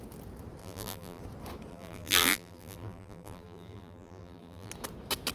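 A cardboard box being handled and sealed with packing tape: a brief, loud rip about two seconds in, then a few sharp clicks and rustles near the end.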